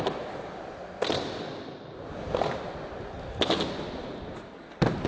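Skateboard cracks, about six in all: tail pops and the board slapping down on the hard ramp surface during attempts at a fakie gazelle flip. Each one echoes through the large indoor skatepark hall.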